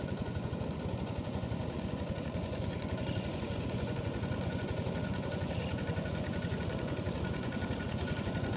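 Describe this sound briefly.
Kubota two-wheel walking tractor's single-cylinder diesel engine running steadily under load while plowing through mud, growing louder as the machine comes closer.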